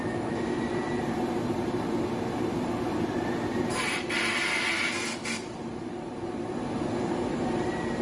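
Plastic film blowing machine running with a steady mechanical hum, its film winder turning. About three and a half seconds in, a loud hiss cuts in for under two seconds and stops suddenly.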